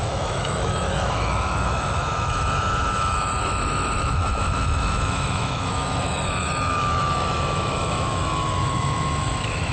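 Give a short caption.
Propeller airplane engine droning in flight, its pitch sagging and rising slowly as the plane circles.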